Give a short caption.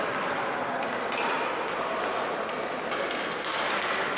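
Youth ice hockey play in an indoor rink: skate blades scraping the ice under a steady hiss, with scattered knocks of sticks and puck.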